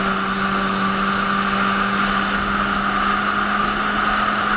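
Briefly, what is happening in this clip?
Jet ski engine running steadily at cruising speed over a steady rushing noise.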